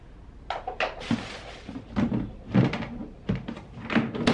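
Hard-plastic hooded cat litter box being put back together: the cover knocked against and fitted onto the tray in a string of plastic knocks and thunks, with a brief rustle about a second in and the sharpest knock near the end.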